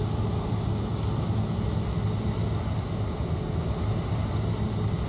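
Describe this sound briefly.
Heavy harvest machinery running steadily under load: a combine harvester's engine and threshing gear with a tracked tractor alongside, a low engine hum under a steady high hiss.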